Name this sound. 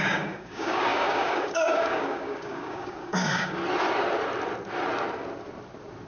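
breathing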